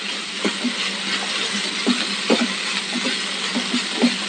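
A spatula stirring a jackfruit-seed stir-fry in a frying pan, with a steady sizzle under light scrapes and taps of the spatula against the pan.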